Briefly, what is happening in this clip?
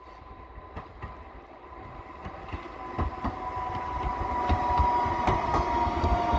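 PESA Elf electric multiple unit EN76-041 passing.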